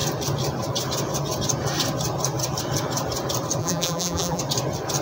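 Pot of tomato-based chicken soup simmering on an electric hob: faint, quick, irregular ticking and popping of bubbles.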